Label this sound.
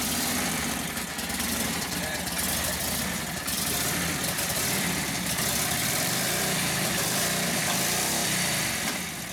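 motorcycle engine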